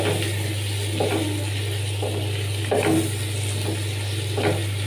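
A wooden spatula stirring onions and tomatoes sautéing in oil in a nonstick kadai: about four scraping strokes, with the food sizzling, over a steady low hum.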